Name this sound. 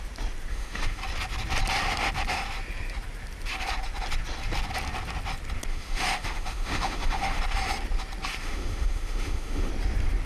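breathing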